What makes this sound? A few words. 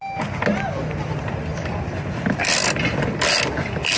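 ratchet wrench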